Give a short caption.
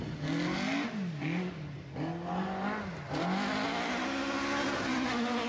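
Rally cars at full throttle, engines revving hard and falling back again and again with gear changes and lifts, in three separate passes.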